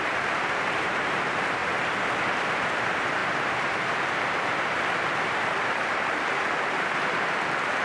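Congregation applauding, a dense, steady clapping that holds at one level throughout.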